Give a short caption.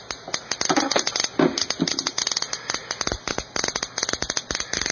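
High-voltage arcing from a Cockcroft-Walton voltage multiplier driven by a flyback plasma-globe driver: a rapid, irregular crackle of snapping sparks.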